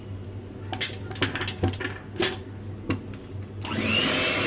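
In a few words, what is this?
hand mixer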